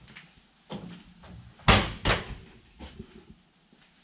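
Footsteps and knocks on the metal floor and door frame of an empty passenger rail car, with two loud knocks close together about two seconds in and a few lighter ones around them.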